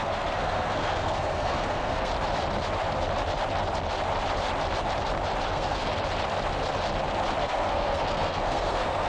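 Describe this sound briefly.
Steady wind rush buffeting the microphone of a camera mounted outside on a car's hood at highway speed, over an even hum of road and tyre noise.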